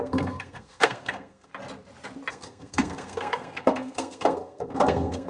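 Steel fuel-tank strap being handled and fitted under a car, scraping and clanking against the tank and underbody in an irregular string of knocks and scrapes.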